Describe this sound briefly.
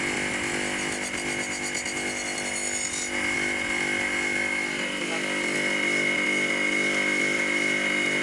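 Electric grinder running with a steady whine, its spinning wheel grinding against the steel tang of an old meat cleaver.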